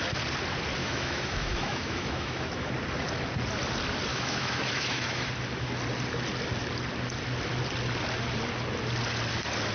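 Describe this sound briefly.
Small waves washing over a shallow sandy shore.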